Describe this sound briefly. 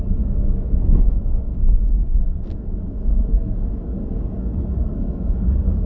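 Car driving: a low, steady rumble of engine and road noise.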